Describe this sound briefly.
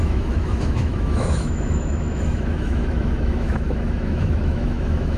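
Volvo truck's diesel engine running as the truck drives slowly, heard inside the cab as a steady low drone.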